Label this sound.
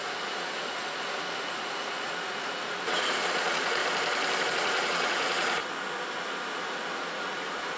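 metal lathe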